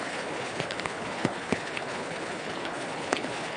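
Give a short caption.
Whitewater rapids rushing steadily, with occasional sharp clicks scattered through.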